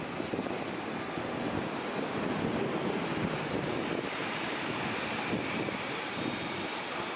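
Steady rush of strong wind and heavy rain, with wind buffeting the microphone. A faint high whine, most likely the engines of the taxiing Boeing 787-10, comes in about halfway through.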